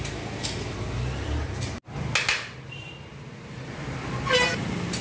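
Steady low rumble of street and shop background noise, with a few sharp knocks and clatters and a short squeak near the end. The sound drops out for a moment about two seconds in.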